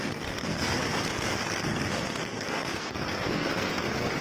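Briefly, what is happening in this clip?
Ground-level firecrackers going off in a dense, continuous crackle, countless small reports in rapid succession with no pause.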